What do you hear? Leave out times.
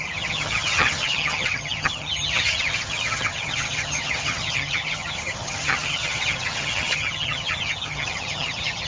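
A flock of meat chickens (broilers) in a movable chicken tractor peeping and clucking together in a steady high chatter of short falling calls, with a few brief knocks now and then.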